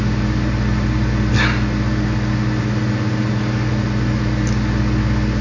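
Steady low hum of a running household appliance, with a short breath about one and a half seconds in.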